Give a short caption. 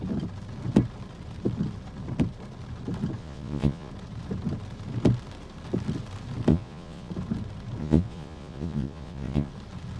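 Heavy raindrops striking the roof and windshield of a car, heard from inside.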